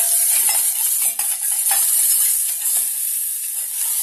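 Butter sizzling as it melts in a hot stainless-steel saucepan, a steady hiss, with a metal spoon scraping and knocking against the pan in repeated strokes as it pushes the butter around.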